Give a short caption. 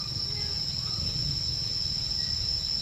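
Insects, crickets by their sound, trilling as one steady high-pitched drone over a low rumble.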